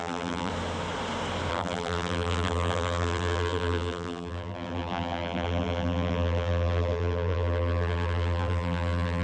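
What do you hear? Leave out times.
Bobcat skid steer's diesel engine running steadily while the machine works the bucket, its note shifting as it moves and takes load.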